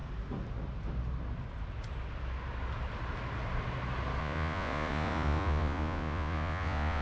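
Car engine running and tyres on the road, heard from inside the moving car: a steady low hum, with road hiss growing louder a few seconds in as the car gets under way.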